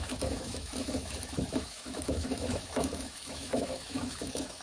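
A thin bamboo strip being wound and pulled tight around the crossing of two green bamboo poles: irregular small rustles, creaks and clicks of the strip rubbing on the bamboo.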